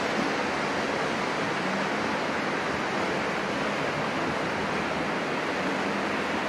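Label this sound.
river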